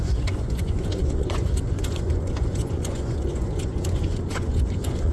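Steady walking on pavement with a dog on a leash: light, irregular clicks and jingles from the leash clip and harness, over a low rumble from the handheld phone being carried.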